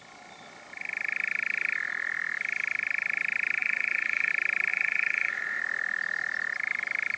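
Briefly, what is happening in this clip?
European nightjar churring.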